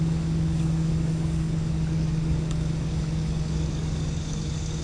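A small motor running with a steady low hum over a faint rumble.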